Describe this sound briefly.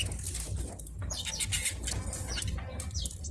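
Small caged finches, canaries among them, chirping in quick short calls, with some wing flutter.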